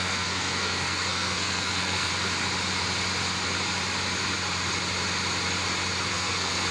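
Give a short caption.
A single-engine Cessna's piston engine and propeller droning steadily, heard inside the cabin over a constant rush of air, on final approach.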